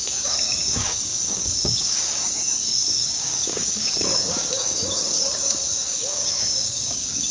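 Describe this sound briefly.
Dense night insect chorus.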